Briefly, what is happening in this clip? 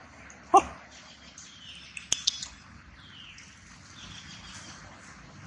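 Birds chirping, with short animal calls.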